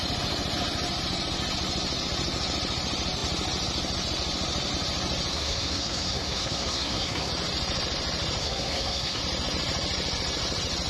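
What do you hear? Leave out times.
Homemade engine-driven circular sawmill ripping a sengon (albizia) beam, with the engine running steadily under the hiss of the blade cutting the wood.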